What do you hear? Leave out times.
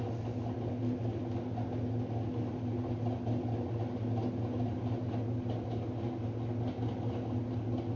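Steady low mechanical hum with no change in level.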